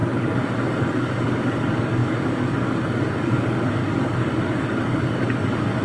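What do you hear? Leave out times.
Steady low hum and hiss of a parked car's cabin with its systems running.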